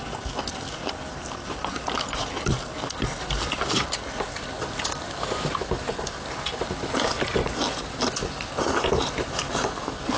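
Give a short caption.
Two people eating with their hands: chewing, mouth smacks and fingers working rice and steamed fish on plates, an irregular run of small clicks and smacks.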